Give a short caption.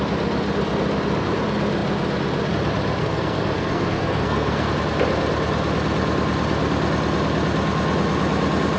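Forklift engine running at a steady idle.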